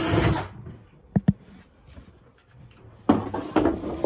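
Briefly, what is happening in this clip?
Handling noise from a camera being moved and covered.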